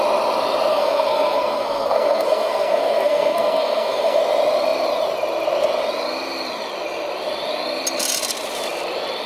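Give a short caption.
Electric drive motors and gearboxes of radio-controlled model machines whining over a steady mechanical hum. The whine rises and falls in pitch again and again as the models speed up and slow down.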